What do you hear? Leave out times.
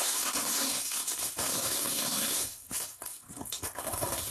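Packaging handled as a parcel is opened.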